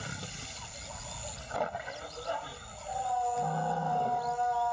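African lioness calling to her pride: one long, pitched call that starts about three seconds in and lasts over two seconds.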